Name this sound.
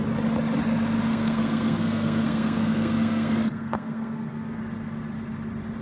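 engine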